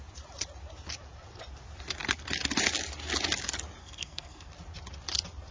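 Fresh green leaf being torn into small pieces by hand: a crinkly tearing and rustling about two seconds in that lasts over a second, among scattered small snaps and clicks.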